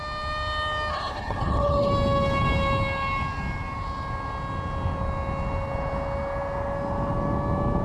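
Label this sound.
RC airplane motor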